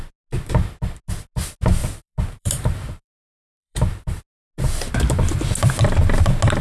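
Computer keyboard keys clicking in a run of separate taps. There is a silent stretch a little past halfway, then the clicking picks up again.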